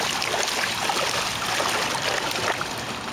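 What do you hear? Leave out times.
A dog pawing and nosing at the water in a shallow inflatable kiddie pool.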